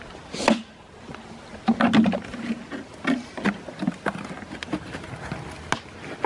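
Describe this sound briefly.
Cut-off plastic drinks bottles being handled, twisted and pushed down into stiff soil over rose cuttings: an irregular string of sharp plastic clicks and crackles, with a few dull knocks.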